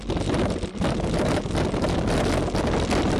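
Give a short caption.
Mountain bike riding over a rocky trail, heard through a bike-mounted camera's microphone.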